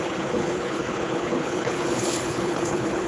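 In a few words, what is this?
kitchen noise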